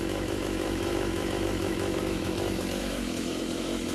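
Freshly rebuilt Stihl 064 chainsaw's two-stroke engine running steadily.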